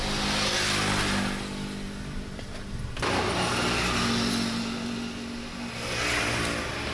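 A motor vehicle engine running and revving, with a short break about three seconds in.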